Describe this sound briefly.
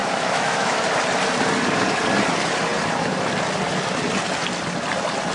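ATV engine running under load while the quad ploughs through water, with a continuous wash of splashing.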